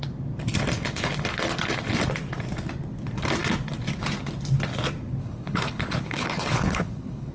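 Plastic gummy-candy pouch crinkling as it is handled and folded, in irregular runs of crackles; the loudest crackle comes just after six and a half seconds in.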